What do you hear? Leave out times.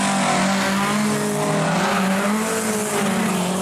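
Folk-racing (jokkis) car's engine revving on a gravel track, its note rising and falling throughout.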